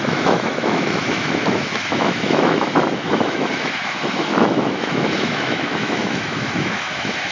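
Sugarcane harvester at work beside a haulout truck: continuous machine noise with irregular louder surges and rattles as chopped cane spills from the elevator into the bin.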